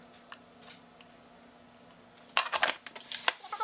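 Plastic lid of a Cuisinart food processor clattering as it is fitted onto the bowl, about two and a half seconds in. Near the end its motor starts up with a high whirring hiss, blending bananas peel and all.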